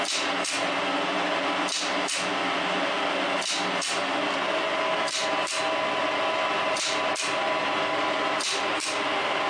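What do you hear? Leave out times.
Motor-room sound of a 1970s Express Lifts two-speed lift on a run down to the ground floor.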